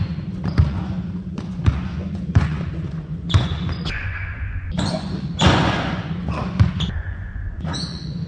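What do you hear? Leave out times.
A basketball bouncing and slapping on a hardwood gym floor, with scattered sharp thuds of play, over a steady low hum in a large gym.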